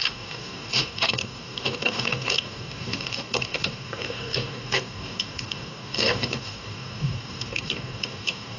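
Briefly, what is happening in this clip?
Hard plastic pieces of a Transformers Construct-Bots construction-toy figure clicking and clattering as the figure is handled and set down.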